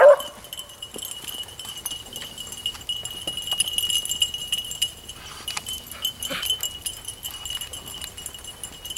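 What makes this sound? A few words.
dog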